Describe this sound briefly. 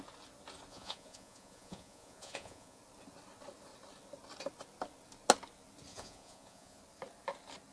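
Hands handling a Bluetooth speaker's plastic housing on a workbench: scattered, irregular light clicks and knocks.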